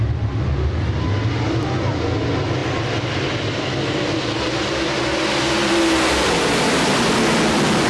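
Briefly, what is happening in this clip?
Dirt late model race cars' V8 engines running hard as the field laps the oval, with engine notes rising and falling.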